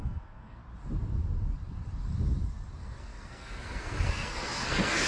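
Talion XL 6S electric RC off-road car running at full throttle on bald rear tyres that struggle to put the power down. Its motor and tyres build from about three and a half seconds in to a loud rushing hiss with a faint whine, loudest just before the end, as it passes close.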